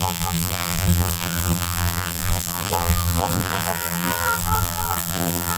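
Chickens clucking, a run of short warbling calls in the second half, with a sharp knock just before three and a half seconds in.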